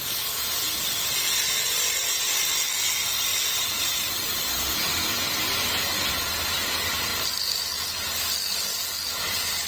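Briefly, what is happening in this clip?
Small wood lathe running with a steady motor hum while a hand-held turning tool scrapes and cuts the spinning wooden blank, a continuous rough shaving sound.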